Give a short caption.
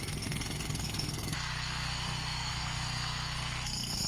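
Bosch GSH 16 corded electric breaker hammer hammering continuously into a concrete curb. The tone of the hammering shifts a few times as the bit works the concrete.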